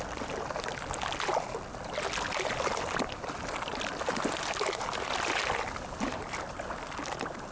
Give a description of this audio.
Waves on the Seine river, during the high tide.